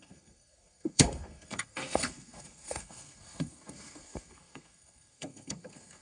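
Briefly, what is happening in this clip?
A small tool prying and clicking at a plastic clamshell clip on a rusty threaded door-lock rod inside a truck door, working it loose. Irregular sharp clicks and knocks.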